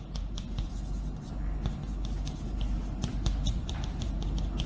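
Chalk writing on a blackboard: quick, irregular taps and short scratches of the chalk, over a low steady hum.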